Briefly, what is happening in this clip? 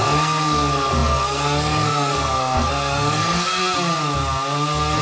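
Chainsaw running and cutting.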